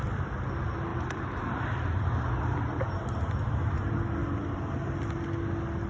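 Wind and road noise from riding an electric bike along a paved road: a steady low rumble, with a faint steady hum that drops in and out.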